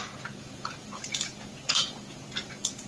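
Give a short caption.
Cooked rock crab shell cracking and crunching as it is pulled apart by hand and eaten: an irregular run of sharp snaps.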